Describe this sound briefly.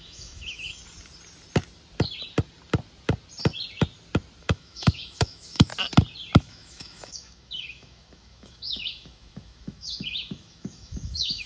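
Songbirds chirping in short, repeated notes in woodland.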